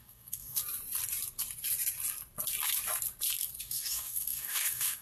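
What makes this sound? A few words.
plastic bag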